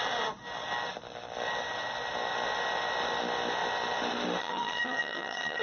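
Small speaker of a 1984 RCA AXR054W TV/radio playing hiss and garbled audio. About four and a half seconds in, a steady tone of about 1 kHz comes through: the audio carrier from a signal generator at 87.7, reproduced as a clear tone by the repaired speaker.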